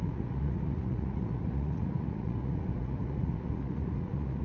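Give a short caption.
Steady cabin noise of a Boeing 737-800 in flight, heard from a window seat over the wing: the low drone of its CFM56 turbofan engines and the rush of airflow. A faint steady hum runs through it.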